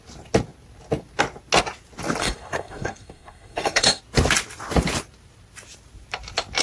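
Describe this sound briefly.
Irregular clicks, taps and light rustling of hands working on gaming-chair parts during assembly, fitting a piece into place.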